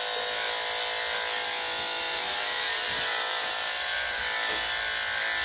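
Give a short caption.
Corded electric dog grooming clippers fitted with a #3¾ blade buzzing steadily as they shave through a curly coat.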